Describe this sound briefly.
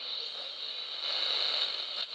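Modified shortwave radio receiver tuned to the 27–29 MHz band, hissing with static through its small speaker.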